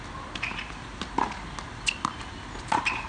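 Tennis balls being struck by rackets and bouncing on a hard court in a rally: a series of sharp, separate pocks, mostly in the second half, the loudest about three seconds in.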